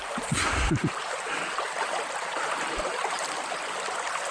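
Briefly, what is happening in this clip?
Small mountain creek running steadily over gravel.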